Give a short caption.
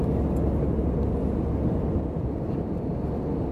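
Steady cabin noise of a jet airliner in flight: an even drone of engines and airflow with a low hum underneath.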